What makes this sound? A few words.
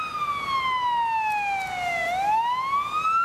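siren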